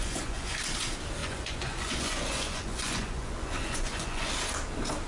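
Paper rustling as a child handles and turns the pages of a book: a few short, faint brushes, about a second and two and a half seconds in and again near the end.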